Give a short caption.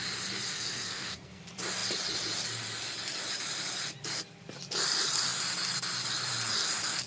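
Aerosol spray-paint can hissing in long sprays, broken by several short pauses.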